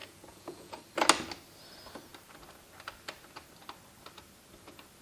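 Scattered plastic clicks and taps from hands working on an Addi Express knitting machine while threading in new yarn, with one louder click about a second in.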